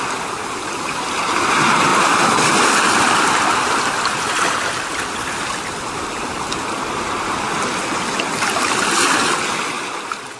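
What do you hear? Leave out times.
Small sea waves washing onto the shore.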